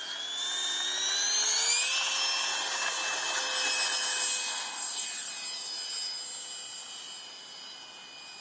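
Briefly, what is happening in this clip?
Electric ducted-fan motor of a Starmax F-5 Tiger RC jet spooling up with a rising whine on the takeoff run.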